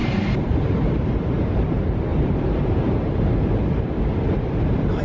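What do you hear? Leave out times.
Steady low roar of an airliner's jet engines and rushing air, heard inside the cabin as the plane climbs after takeoff.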